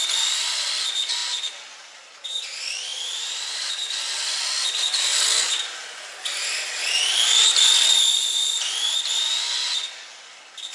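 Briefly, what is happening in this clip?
Tamiya TT-01 RC car's brushed Light-Tune electric motor and shaft drivetrain whining in repeated bursts of acceleration, each a rising whine.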